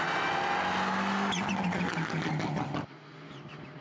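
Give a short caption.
Turbocharged Mitsubishi Lancer Evolution X rally car engines at full throttle, the note climbing in pitch as the cars accelerate.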